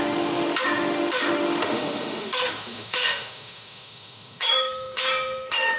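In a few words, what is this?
hammer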